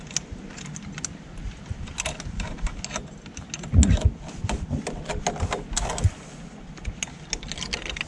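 Irregular light clicks and clinks, with a couple of dull thumps about three and a half and five and a half seconds in.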